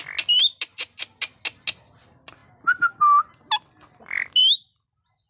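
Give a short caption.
Indian ringneck (rose-ringed) parakeet calling in its cage.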